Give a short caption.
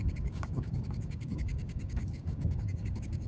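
Deshedding tool's metal comb blade scraping through a short-haired dog's coat in faint, repeated strokes, raking out shed undercoat.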